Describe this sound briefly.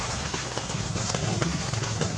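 Rain falling steadily on wet ground and leaves, with many scattered sharp drop ticks over a steady low hum.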